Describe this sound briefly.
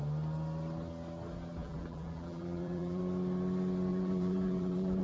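Small outboard motor running at speed on an inflatable boat.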